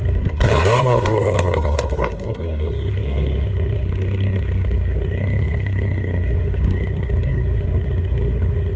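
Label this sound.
car exhaust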